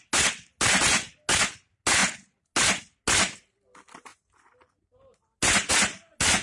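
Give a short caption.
Pistol-caliber carbine firing a stage.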